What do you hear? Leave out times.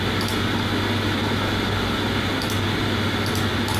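Computer mouse clicking about a dozen times, sparse and faint, over a steady low room hum.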